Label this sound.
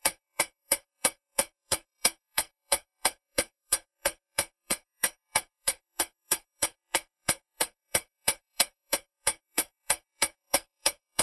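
ticking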